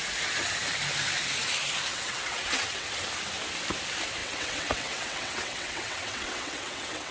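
Steady hiss of running water that fades a little, with a few faint clicks.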